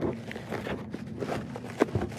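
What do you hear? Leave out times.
Clear plastic stretch wrap crinkling as it is pulled and peeled off a cardboard-wrapped panel, a run of irregular crackles.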